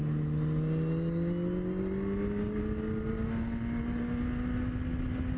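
Sport motorcycle engine pulling hard out of a corner, its pitch climbing slowly and steadily as the bike accelerates, with wind noise underneath.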